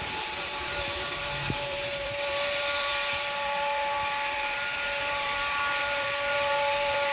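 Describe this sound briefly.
Polybahn funicular car arriving at its station, heard from on board: a steady whine of several tones over a hiss.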